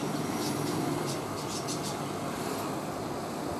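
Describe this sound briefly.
Steady background rumble and hum.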